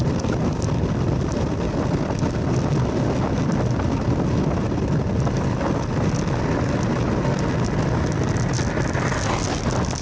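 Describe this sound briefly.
Steady wind noise rushing over the microphone of a moving camera, with rolling tyre noise from the road underneath.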